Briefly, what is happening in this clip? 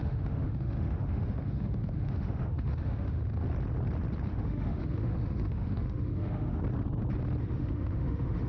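Kawasaki Vulcan 900 Classic's V-twin engine running steadily at highway cruising speed, with wind rushing over the microphone.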